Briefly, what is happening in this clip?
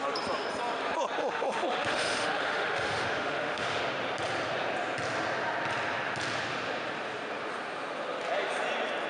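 Basketball bouncing on a sports-hall floor during a game, amid echoing voices and general hall noise.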